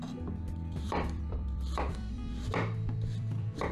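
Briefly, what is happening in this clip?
Kitchen knife cutting green apples into wedges: about seven sharp knocks of the blade coming down through the fruit onto the cutting surface, at irregular intervals.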